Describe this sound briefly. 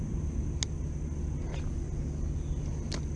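Steady high-pitched drone of insects.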